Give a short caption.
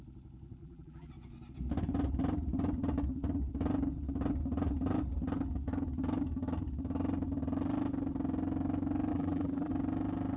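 Honda TRX400EX sport quad's single-cylinder four-stroke engine.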